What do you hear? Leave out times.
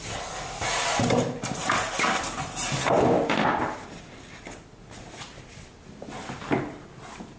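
Unboxed TV parts being handled on a wooden table.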